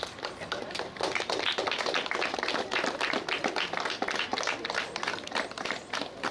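Audience applauding with a spatter of hand claps, which grows fuller about one and a half seconds in and thins a little near the end.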